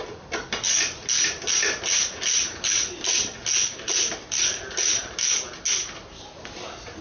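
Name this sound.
ratchet wrench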